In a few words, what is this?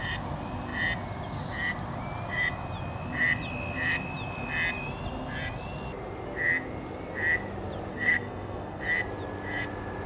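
duckling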